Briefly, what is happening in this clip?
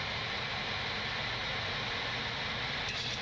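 Steady rush of airflow and engine noise inside a Boeing 737 cockpit on final approach.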